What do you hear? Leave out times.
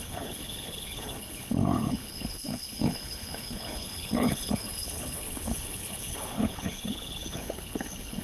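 Wild boar, a sow with striped piglets, grunting and snuffling in short separate bursts while they feed.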